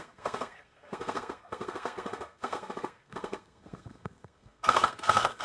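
Airsoft electric machine gun, an A&K M249 Para, firing bursts on full auto with a rapid buzzing clatter. Several bursts come in the first half, then a pause of about a second, then the loudest bursts near the end.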